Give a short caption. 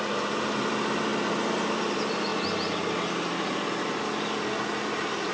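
Heavy three-axle dump truck's diesel engine running steadily under load as the truck climbs a steep sand slope.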